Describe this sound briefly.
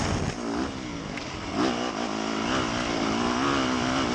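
Yamaha YZ450F's 450 cc single-cylinder four-stroke engine pulling under load while the dirt bike is ridden, revving up and dropping back again and again as the throttle is worked and gears change.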